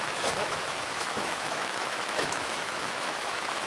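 Steady heavy rain falling on a canvas tent, heard from inside as an even hiss, with a few single louder drop ticks.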